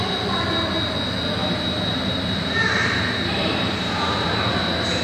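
Steady background noise of a large indoor hall with a constant thin high whine and faint, indistinct voices in the distance.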